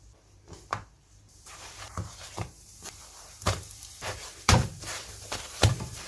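Light knocks and clacks of kitchen items being handled, about a dozen irregular taps over a faint hiss, denser and louder in the middle, cutting off suddenly near the end.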